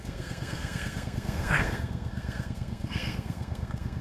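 Motorcycle engine idling with a steady low, pulsing rumble. A brief louder sound cuts in over it about one and a half seconds in.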